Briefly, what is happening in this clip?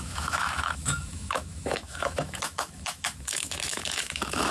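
Clear plastic snack bags and wrappers crinkling and rustling as they are handled and opened, mixed with many sharp clicks and taps from small dry treats such as sunflower seeds shifting in a bag and from hard plastic storage boxes.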